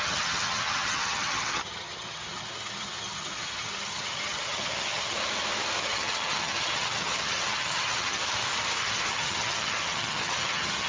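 N scale model trains running on the layout: a steady hiss of small metal wheels rolling on the rails over a faint low hum. The sound drops suddenly about one and a half seconds in, then slowly builds as the next train draws closer.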